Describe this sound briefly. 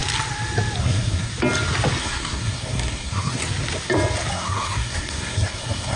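Shredded meat frying in oil in a stone-coated pan, sizzling steadily while a wooden spoon stirs it, with scrapes and knocks of the spoon against the pan.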